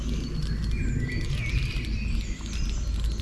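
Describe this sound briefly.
Woodland birdsong.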